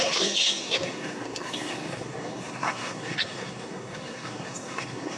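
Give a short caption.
Pig-tailed macaques screaming during a scuffle over an infant.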